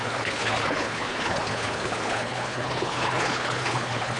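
Water rushing and splashing with a steady low hum from a boat's motor underneath.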